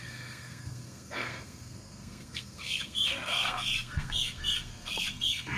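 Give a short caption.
Birds squawking outdoors: a few calls early on.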